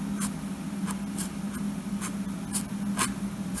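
Felt-tip pen drawing on paper: a series of short, faint scratchy strokes as a small box is sketched.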